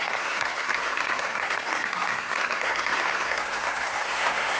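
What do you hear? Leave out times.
Audience clapping in a long, steady round of applause.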